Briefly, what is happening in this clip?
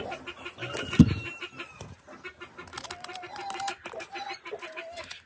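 Chickens clucking now and then over a steady, rapidly pulsing background, with three sharp knocks spread through.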